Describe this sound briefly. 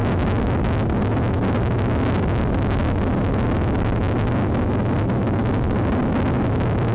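Loud, steady rumbling noise of wind and vibration on the microphone of a camera riding on a mountain bike over a dirt road, with no distinct events standing out.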